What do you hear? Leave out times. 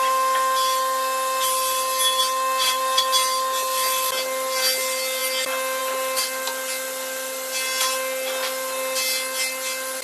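A flat wooden stick scraping and spreading glue across the sawn faces of log slices in short rubbing strokes. A few sharp knocks sound later on as the slices are set and tapped into a stack. A steady pitched hum runs underneath.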